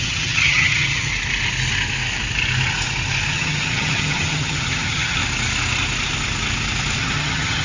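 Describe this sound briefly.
Komatsu PC160LC hydraulic excavator's diesel engine running steadily while the machine digs and swings.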